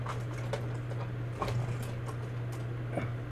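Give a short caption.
Scattered light clicks and taps of paint brushes and craft supplies being rummaged through by hand, over a steady low hum.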